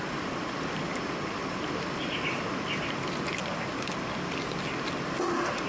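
Cat eating rice and fish from a plate: a few faint, sharp chewing clicks over a steady background hiss, with a louder short noise near the end.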